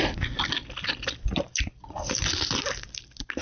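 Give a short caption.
Close-miked ASMR eating: spicy ramen noodles slurped and chewed, with wet chewing and crunchy bites coming irregularly throughout.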